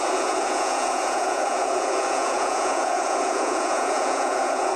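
Large football stadium crowd making a steady, unbroken din that holds at one level throughout.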